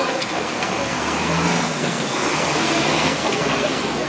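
Street traffic noise from vehicles stuck in a crowded street, with a motor vehicle's engine running close by. Its low hum swells about a second in and eases near the end, under faint crowd chatter.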